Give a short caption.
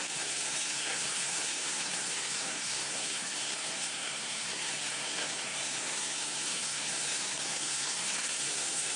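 Water at a rolling boil in a stainless steel pot, making a faint, steady hiss.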